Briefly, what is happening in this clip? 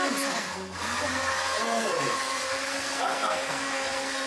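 Electric blender motor running steadily at one pitch, a continuous whirring hum.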